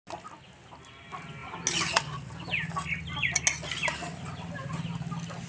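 Chickens clucking nearby, with a few sharp scrapes and knocks of a spatula against an aluminium kadai as fried mahua fruit pieces are stirred.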